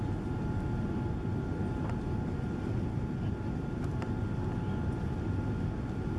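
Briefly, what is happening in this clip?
Cabin noise of a Boeing 787-9 Dreamliner in its climb after takeoff, heard from a window seat by the wing: a steady deep roar of engines and airflow, with two faint steady whining tones over it.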